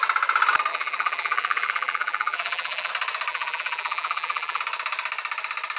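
Walk-behind mini tiller's small engine running steadily with a fast, even pulse while it pulls a plough through the soil. A single sharp click about a second in.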